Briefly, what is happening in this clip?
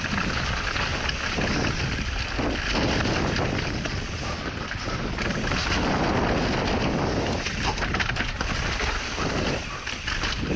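Mountain bike descending a dirt and rock singletrack: wind buffeting the helmet camera's microphone, with tyres rolling over the dirt and the bike rattling over bumps.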